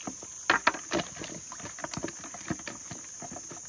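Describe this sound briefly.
A steady high insect trill runs throughout.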